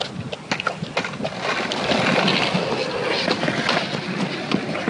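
Skateboard wheels rolling on concrete, the rolling growing louder from about one and a half seconds in, with a few light knocks and one sharp clack just before the end.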